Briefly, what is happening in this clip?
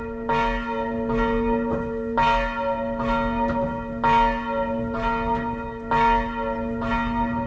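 Church bell swung by hand on a rope, its clapper striking evenly in a steady beat, strike after strike over the bell's sustained ringing hum. The even rhythm shows the bell is swinging fully and the ringer is holding the beat.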